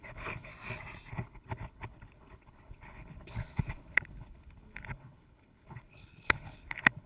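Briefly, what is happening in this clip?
Water sloshing and lapping around a camera held at the surface beside a boat's hull.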